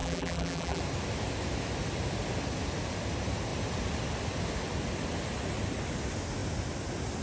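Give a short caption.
Steady rush of a wide, high-volume waterfall pouring over a ledge into churning white-water rapids.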